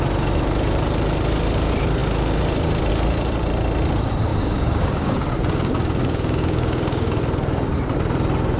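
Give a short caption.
Go-kart engine running hard at racing speed, heard from a helmet-mounted camera on the driver.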